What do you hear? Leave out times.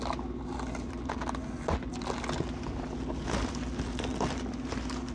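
Plastic wrapping being handled and pulled off a boxed parcel: irregular crinkling with sharp crackles and snaps.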